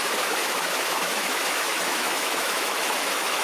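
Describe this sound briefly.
Shallow rocky stream rushing over stones.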